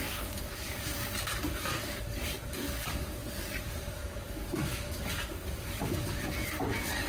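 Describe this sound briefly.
Hand-tool work on bare ground.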